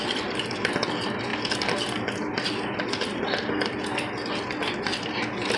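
Metal spoon stirring a thickening slime mixture of glue, detergent and scouring powder in a plastic tub: irregular light scraping and clicking of the spoon against the tub.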